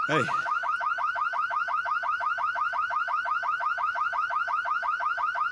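Car alarm sounding continuously: a fast, steady series of short rising chirps, about seven a second.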